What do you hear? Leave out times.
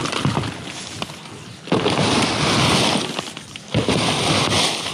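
Plastic leaf rake dragged in repeated strokes across corrugated roof panels, scraping and rustling dead leaves and conifer needles.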